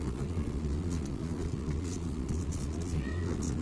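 Pen scratching on paper in a series of short, faint strokes as words are written by hand.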